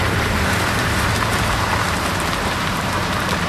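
Steady crackling rush of gravel crunching as the camera rolls slowly along a gravel road, over a low steady hum.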